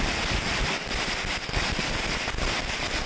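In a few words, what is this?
firecrackers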